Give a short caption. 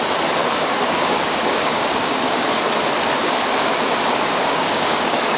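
Shallow mountain stream running over rocks and stony riffles: a steady rush of water.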